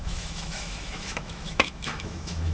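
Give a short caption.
Bricklaying trowel clinking and scraping against engineering bricks and mortar, with many sharp taps and knocks as bricks are bedded and tapped down.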